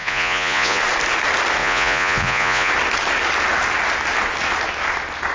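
Audience applauding, starting abruptly just after the talk ends and tapering off near the end.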